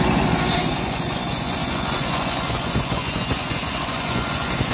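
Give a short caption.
Homemade bandsaw mill running steadily while its blade rips through old teak planks.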